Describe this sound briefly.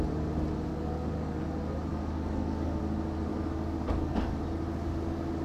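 KiHa 110-series diesel railcar idling at the platform with a steady, loud engine hum.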